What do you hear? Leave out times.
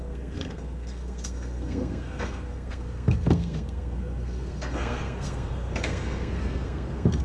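Irregular hammer blows and knocks of formwork being put together, over a steady low rumble.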